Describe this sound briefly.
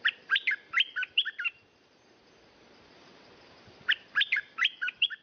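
A bulbul singing in short bursts of rapid, chirpy notes.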